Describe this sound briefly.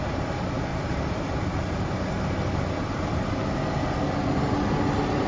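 BMW E46 320i's 2.0-litre 24-valve inline-six idling steadily.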